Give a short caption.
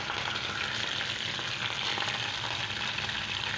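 Sliced green chillies frying in hot oil with cumin seeds, mustard seeds and dried red chillies, a steady sizzle full of fine crackles: the tempering (tadka) stage of an Indian stir-fry.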